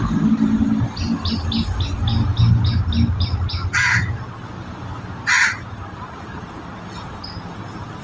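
A crow cawing twice, two harsh calls about a second and a half apart near the middle. Before the caws there is a quick run of short high notes over a low hum.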